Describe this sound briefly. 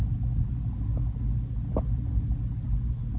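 Steady low rumble of a freight train.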